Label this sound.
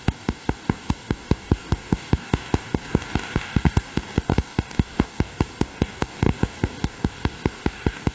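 clicking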